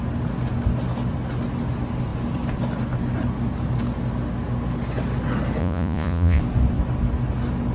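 Handling noise of a fabric backpack: rustling and small clicks as a front compartment is opened and moved about, with a soft bump about six and a half seconds in. A steady low hum runs underneath.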